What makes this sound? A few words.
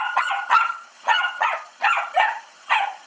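dog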